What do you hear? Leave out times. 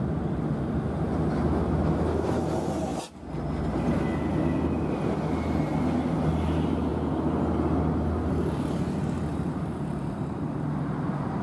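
Heavy diesel trucks driving past in a convoy, their engines running with a steady low drone.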